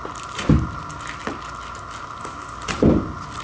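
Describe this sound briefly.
Plastic shrink-wrap on a vinyl LP box being picked at with fingers and torn open: scattered crinkles and crackles, with a few louder knocks from handling the cardboard.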